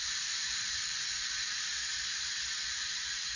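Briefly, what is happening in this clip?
Compressed air hissing steadily out of Air Lift 7500XL air springs as the system deflates them from 20 to 5 psi, slowly easing off in level.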